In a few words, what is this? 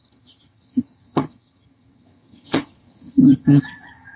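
bird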